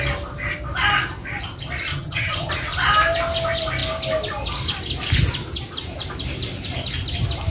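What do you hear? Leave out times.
Birds calling.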